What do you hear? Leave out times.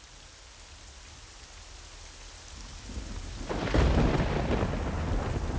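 Rain fading in.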